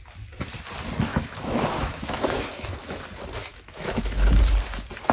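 Plastic film crinkling and rustling as a diamond painting canvas is handled, with a soft low bump a little over three and a half seconds in.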